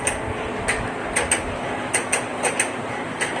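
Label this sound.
clicks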